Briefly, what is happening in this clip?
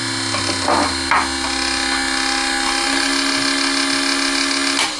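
Plastic screw-on cap of a homemade pipe electrolysis cell being unscrewed by hand and lifted off: a few scattered clicks and knocks over a steady hiss with faint hum tones.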